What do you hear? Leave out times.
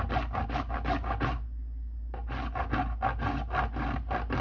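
Candle wax grated on a flat metal cheese grater.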